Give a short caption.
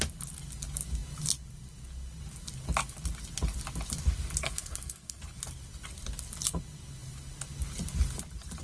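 Silicone spatula stirring and scraping a wet sugar mixture around a glass bowl.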